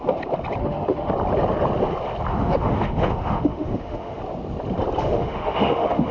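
Wind buffeting a GoPro action camera's microphone over choppy sea, with water splashing and slapping irregularly around a jetski.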